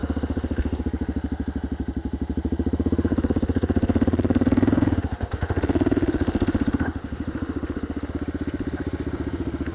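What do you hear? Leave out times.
Dual-sport motorcycle engine running at low trail speed on rough ground, its revs rising and dropping back several times as the throttle is worked.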